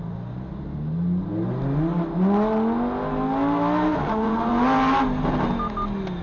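Lamborghini Huracán STO's naturally aspirated V10 accelerating hard from low speed, heard from inside the cabin: the revs climb, drop sharply at two upshifts, climb again, then fall away as the driver eases off near the end. Two short beeps near the end are the dashcam's shock sensor going off because the stiff car jolts it.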